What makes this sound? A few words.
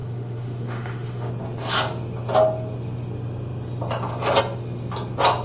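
marking tool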